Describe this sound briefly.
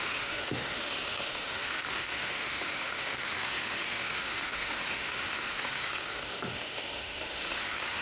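Broccoli, potatoes and carrots sizzling steadily in a frying pan with a little spray oil. A few sharp knocks come through.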